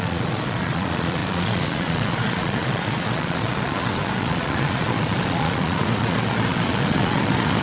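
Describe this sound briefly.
Steady high-pitched chorus of insects, one unbroken shrill tone with a fainter lower one beneath it, over a constant background hiss.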